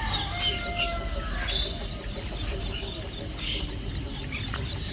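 Rural outdoor ambience: a steady chorus of insects, with a few faint, short bird calls, most of them in the first second and a half.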